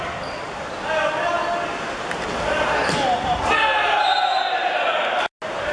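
Volleyball being struck and thudding in an echoing sports hall, with a clear hit about two and a half seconds in, over shouting and calls from players and onlookers. The sound drops out briefly near the end.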